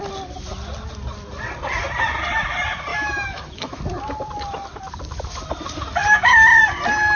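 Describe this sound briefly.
Gamefowl roosters and hens calling.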